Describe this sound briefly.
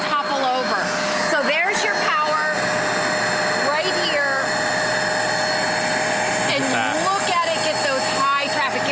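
Hoover Spotless portable carpet spot cleaner running steadily, its motor giving an even whine while the hand tool is worked over carpet. Voices talk over it.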